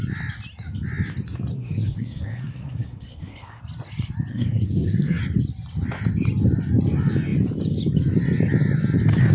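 Crows cawing repeatedly, about once a second, over a steady low rumble.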